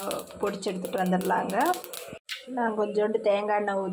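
Speech only: a person talking, with a brief break about two and a half seconds in.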